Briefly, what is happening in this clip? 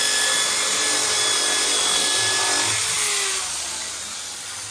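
Small corded electric hand drill running at a steady speed.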